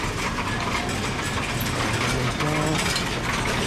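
Wire shopping cart rolling over a smooth store floor, its wheels and basket giving a steady rattling rumble.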